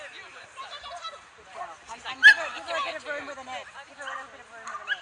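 People's voices talking and calling, with one short, loud sound about two seconds in.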